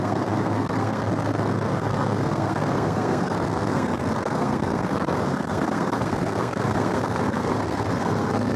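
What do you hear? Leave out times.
The B-17's four radial engines, heard inside the fuselage as a loud, steady drone with a constant low hum under it.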